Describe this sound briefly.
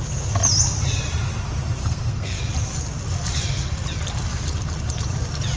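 Outdoor ambience: a steady low rumble under a faint high hiss, with a few short, high chirping calls scattered through.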